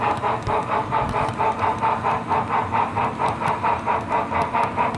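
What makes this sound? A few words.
model train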